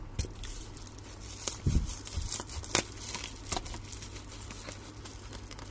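Thick black plastic bubble-wrap packaging being cut with scissors and torn open by hand, with irregular crinkling, tearing and crackling.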